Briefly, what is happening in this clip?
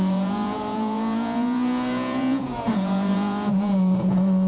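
Race-prepared Toyota Corolla's engine running hard at high revs, heard from inside the stripped cockpit.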